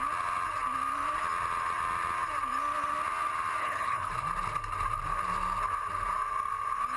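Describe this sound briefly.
Autocross race car at racing speed on a dirt track, its engine pitch climbing and dropping again and again, under a loud even rush of wind and dirt noise and a constant high hum, heard from the bonnet.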